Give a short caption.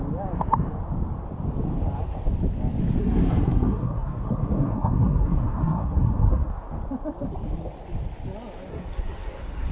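Wind buffeting the microphone in uneven gusts, with indistinct voices of people in the background.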